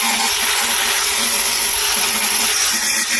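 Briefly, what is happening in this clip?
Cordless angle grinder with a thin cut-off disc cutting through the steel of an old diamond saw blade: a loud, steady, high-pitched grinding screech.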